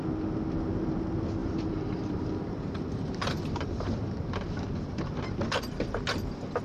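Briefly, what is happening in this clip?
Car cabin rumble from a moving vehicle.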